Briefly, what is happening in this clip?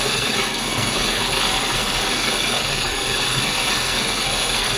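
Coast Guard MH-65 Dolphin helicopter hovering low overhead during a hoist, its turbine whine and rotor noise running loud and steady, with the downwash blowing across the microphone.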